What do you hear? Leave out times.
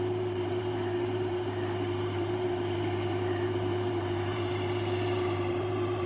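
Swaraj 855 FE tractor's three-cylinder diesel engine running at a steady speed as it drives slowly through mud, growing gradually louder as it approaches.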